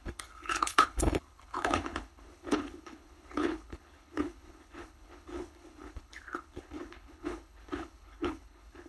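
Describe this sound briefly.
Coloured ice pieces bitten and crunched between the teeth, close to the microphone: a few loud crunching bites, with softer chewing crunches in between.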